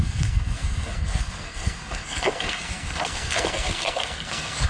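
A hooked shoal bass thrashing at the water's surface beside the boat: a run of irregular splashes that grows heavier in the last couple of seconds as it is reeled in.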